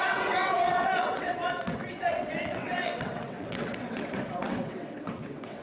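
A basketball being dribbled on an indoor court, short sharp bounces, while voices of players and spectators call out, loudest in the first second and fading after.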